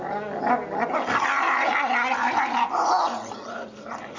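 Wolves whining and snarling close up, loudest and harshest from about one to three seconds in.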